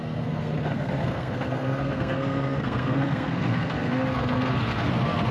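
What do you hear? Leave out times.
Snowmobile engine running and getting steadily louder as it approaches.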